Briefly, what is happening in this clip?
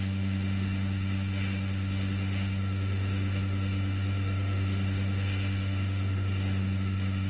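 Electric motor and propeller of a RocHobby Waco RC biplane, heard from a camera on its top wing in flight.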